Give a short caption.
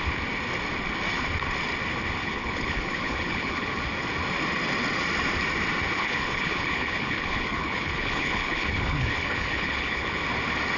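Whitewater rapids rushing steadily around a kayak, with a few short sharp knocks here and there.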